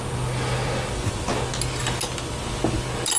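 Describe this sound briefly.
Scattered small metallic clicks and clinks as steel C-clips and the cross shaft are fitted by hand into an Eaton posi differential carrier.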